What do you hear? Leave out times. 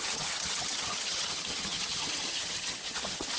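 Footsteps through dry leaf litter and brush, crunching and rustling in an uneven rhythm, with twigs and leaves brushing past.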